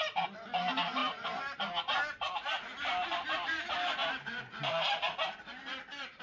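Domestic geese honking in a rapid, unbroken series of loud calls, with ducks among them.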